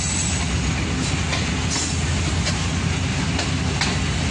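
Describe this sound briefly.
Passenger train coach running over the rails through a station yard, heard from the open side of the coach: a steady rumble with wheels clacking over rail joints and points.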